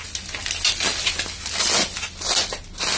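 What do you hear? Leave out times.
Plastic bubble wrap crinkling and crackling in irregular bursts as it is pulled open and unrolled by hand, with a couple of quieter pauses.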